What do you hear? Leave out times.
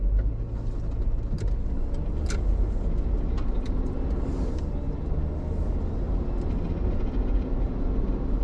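Road noise inside a pickup truck's cabin while driving.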